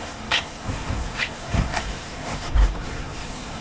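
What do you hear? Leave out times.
Small things handled on a wooden tabletop: a plastic cup and an aluminium foil tray knocking and being set down.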